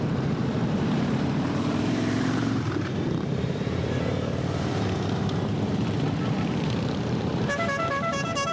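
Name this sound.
motorcycle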